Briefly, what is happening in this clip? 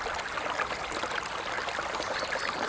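A stream running steadily, the even rush of flowing water.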